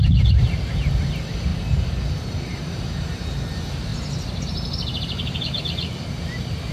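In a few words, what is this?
bird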